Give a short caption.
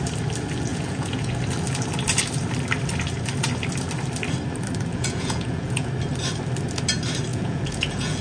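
Cooking at a stove: metal utensils clinking against pans over a steady low hum.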